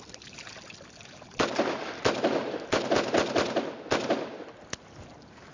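Robinson Armament XCR rifle firing about eight shots, irregularly spaced, with several in quick succession around the middle, each followed by an echo. The rifle keeps cycling normally straight after being submerged in water with sand inside it.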